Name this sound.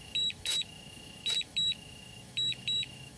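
insect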